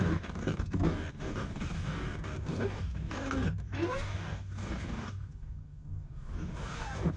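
A wheel and tire being wrestled and wedged into the back of a car: a run of scrapes, knocks and rubbing, with a few short squeaks, easing off about five and a half seconds in.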